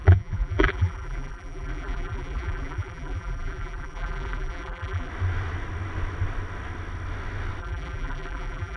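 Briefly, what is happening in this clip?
Steady wind rush on the microphone with tyre noise and a low rumble as a mountain bike rolls along a paved road.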